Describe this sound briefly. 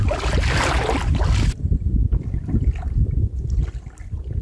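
Rubber boots wading and sloshing through a muddy puddle, with wind rumbling on the microphone.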